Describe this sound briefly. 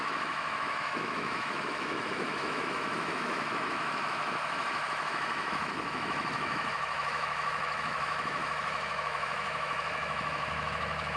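John Deere tractor's six-cylinder diesel engine running steadily under load while pulling a corn planter, with a steady high whine over the engine note.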